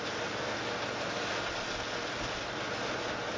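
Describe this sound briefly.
New Holland 28 silage blower running off an Allis-Chalmers 185 tractor's PTO while chopped corn silage pours into it from a forage wagon: a loud, steady rushing din over the tractor engine.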